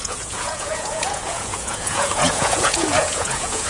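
A pack of dogs making many short, high-pitched whines and yelps as they run in and crowd together.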